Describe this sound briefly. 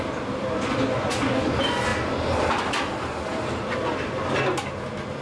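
Electric motor of a roller machine running with a steady hum, while sheet-steel motorcycle fuel-tank halves scrape and rattle in repeated bursts as they are handled and their edges fed through the rollers.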